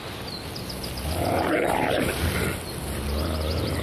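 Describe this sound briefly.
Iberian wolves snarling.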